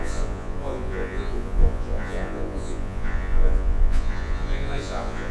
Hotel Bar, gambling machine playing The Pink Panther Theme